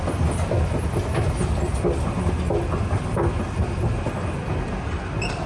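Steady low rumble of a Docklands Light Railway station, with footsteps knocking about every two-thirds of a second that fade near the end.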